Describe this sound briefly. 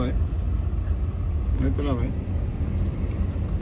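Steady low rumble of a car's engine and road noise heard from inside the cabin.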